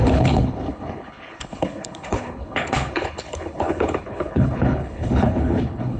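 Handling noise at a table: scattered knocks and rustling, with two sharp knocks near the middle, the louder one about two and a half seconds in.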